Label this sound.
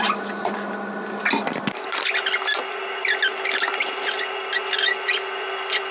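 hair handling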